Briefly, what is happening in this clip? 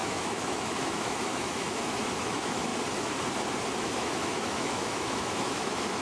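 Large turbulent mountain river rushing over boulders: a loud, steady rush of whitewater.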